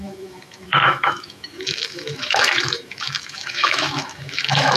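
Hand kneading and squeezing raw chicken with egg and spice marinade in a glass bowl: irregular wet squelching, after a short sharp sound about a second in as the egg goes in.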